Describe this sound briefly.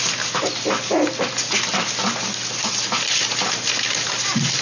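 Month-old terrier puppies moving about on newspaper: paws scratching and crinkling the paper in scattered clicks and rustles.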